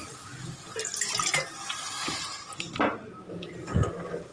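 Wooden spatula stirring wet sugar and water in a nonstick kadai: soft wet scraping with a few light knocks against the pan, the sharpest about three seconds in.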